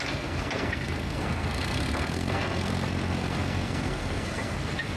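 Small forward-tipping site dumper's diesel engine running steadily as it drives slowly past.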